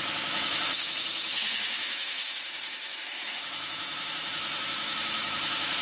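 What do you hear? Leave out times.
Robert Sorby ProEdge belt sharpener running: a steady motor hum under a loud grinding hiss that dips and comes back several times as the steel is pressed on and lifted off the belt. The spine of a carbon-steel Mora 510 knife is being ground flat to a square 90-degree edge.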